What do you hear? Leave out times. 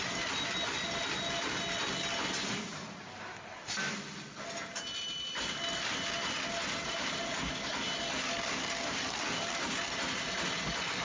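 Disposable polyethylene glove making machine running: a rapid, even mechanical clatter with a steady hum underneath.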